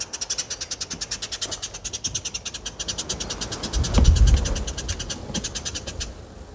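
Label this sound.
honeyeater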